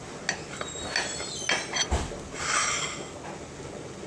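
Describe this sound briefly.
Cheese knife cutting a block of cheese on a plate: irregular sharp clicks and taps as the blade meets the plate, with a couple of brief louder scrapes.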